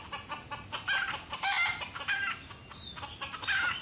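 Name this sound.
junglefowl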